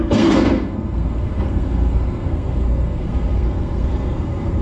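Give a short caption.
Semi truck idling with a steady low rumble.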